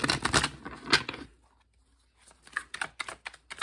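A deck of oracle cards being riffle-shuffled: a dense, rapid flutter of card edges for about a second and a half, then after a short pause, scattered separate clicks as the cards are shuffled on by hand.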